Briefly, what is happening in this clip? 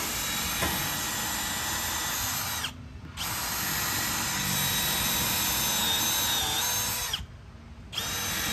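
Milwaukee M12 cordless drill running a twist bit into a block of wood in five bursts with short pauses between them. Its motor whine dips in pitch and recovers as the bit bites in and the load rises.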